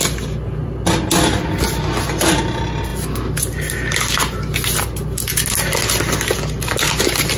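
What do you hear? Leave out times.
Paper butter-stick wrappers crinkling and rustling as sticks of butter are unwrapped by hand, in irregular bursts with a few louder knocks now and then.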